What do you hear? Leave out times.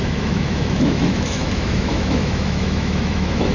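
Interior sound of a JR East KiHa 40 series diesel railcar, its diesel engine running with a steady low hum.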